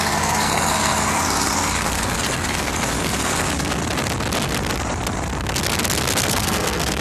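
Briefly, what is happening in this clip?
Harley-Davidson Rocker's V-twin engine running steadily at highway cruising speed, mixed with road noise.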